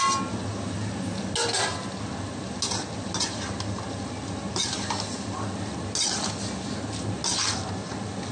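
Perforated steel ladle scraping and clinking against an aluminium kadai as boiled fusilli pasta is tipped in and stirred through cooked vegetables. There are about seven strokes, roughly a second apart, over a steady low hum.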